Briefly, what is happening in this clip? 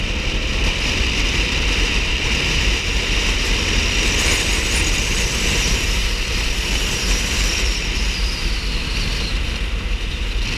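Motorcycle riding along a road: engine running under heavy wind buffeting on the microphone.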